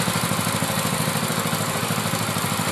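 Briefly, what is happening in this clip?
7 hp gasoline engine of a water pump set running steadily, now that its cleaned carburetor has cured a no-start.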